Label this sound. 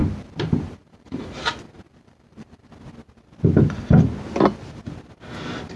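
soap cutter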